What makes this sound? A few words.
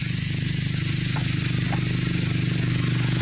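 engine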